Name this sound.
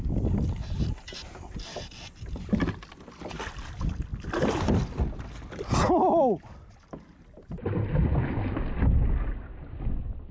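wind noise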